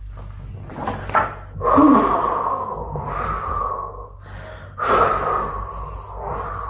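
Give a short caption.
A woman's voice imitating the howling wind of a snowstorm: three long, breathy 'hoooo wooooo' calls, each sliding slightly down in pitch.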